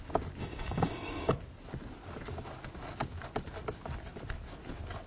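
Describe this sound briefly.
Irregular clicks, taps and scrapes of a screwdriver driving Phillips screws into a plastic lower steering column cover, with a few sharper clicks standing out.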